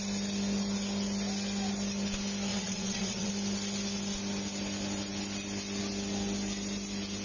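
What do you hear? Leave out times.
Electric masala pulverizer (herb grinding mill) running steadily with a constant hum and hiss, its hopper loaded with dried herb pieces.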